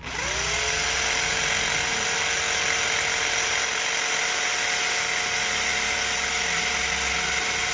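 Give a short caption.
Corded electric drill boring into a concrete wall in two runs.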